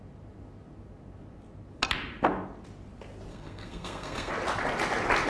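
Snooker shot: two sharp clicks of cue and balls about two seconds in, less than half a second apart. After that, the arena audience's murmur swells toward the end.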